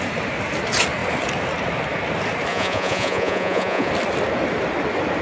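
Steady rushing of a river, with a sharp click about half a second in and a few fainter ticks.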